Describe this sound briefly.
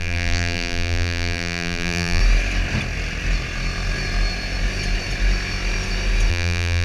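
Can-Am Commander side-by-side's V-twin engine running steadily under way, its pitch rising and falling a few times as the throttle is opened and eased.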